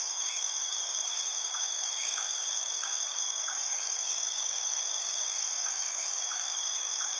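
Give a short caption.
Night chorus of crickets and other insects trilling steadily at several high pitches, with short chirps lower down repeating at irregular intervals.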